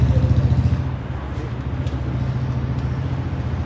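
John Deere 5310 tractor's three-cylinder diesel engine idling steadily, a little louder in the first second.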